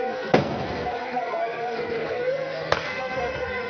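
Firecrackers going off inside a burning Dussehra effigy: two sharp bangs about two and a half seconds apart, the first the louder, over the chatter of a crowd.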